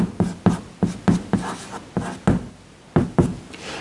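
Chalk writing on a blackboard: a run of about a dozen sharp taps as the chalk strikes the board stroke by stroke, a few a second, with a short pause about three seconds in.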